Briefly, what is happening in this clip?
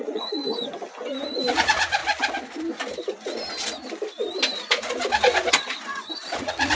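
Many domestic pigeons cooing together in a small loft, with louder noisy bursts now and then and thin high chirps over the cooing.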